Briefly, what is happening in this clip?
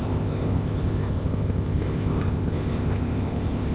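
Motorcycle engine running steadily while riding, with a continuous low rumble.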